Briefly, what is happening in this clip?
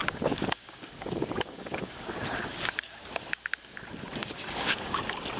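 Wind buffeting the microphone over water rushing and splashing along the hull of a kayak under sail as its bow cuts through choppy waves.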